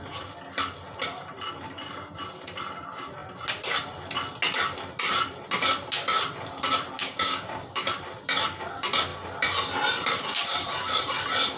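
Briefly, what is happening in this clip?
Metal spatula scraping and stirring raw peanuts around a kadhai while roasting them, with the peanuts rattling against the pan in quick, repeated strokes.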